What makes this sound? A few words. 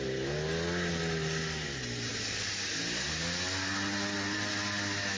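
ATV engine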